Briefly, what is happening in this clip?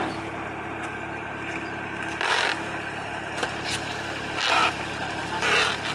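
An engine running steadily in the background, with four short rustling bursts as woven plastic rice sacks are handled at the combine's grain outlet.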